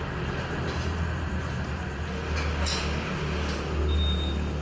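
Steady low mechanical rumble, swelling slightly about four seconds in, with a couple of faint clicks around three seconds in and a brief high squeak just after.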